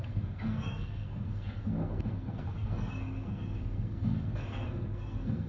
Berlin, Möbel Olfe - Möbel Olfe: Ouverture, Sonntag 15.07, 21:45
abend, sommerliche stimmung, das möbel olfe öffnet gerade, platz an der tür, klänge von innen und aussen
evening, summer, pub opens, at the door, sounds from in and outdoors
Berlin, Deutschland